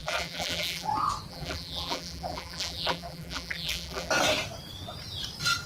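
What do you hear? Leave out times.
Close-miked eating sounds: irregular wet clicks and smacks of chewing a mouthful of rice and beef curry, along with fingers mixing rice on the plate.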